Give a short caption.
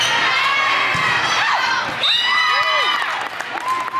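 Gym sounds of a girls' volleyball rally. Sneakers squeak on the hardwood court, the ball thuds off hands and arms now and then, and players and spectators call and shout.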